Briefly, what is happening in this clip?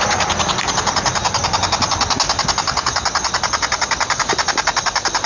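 Spirit box, a radio sweeping rapidly through stations, running: static chopped into fast, even pulses.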